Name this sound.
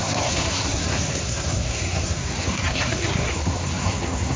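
water splashing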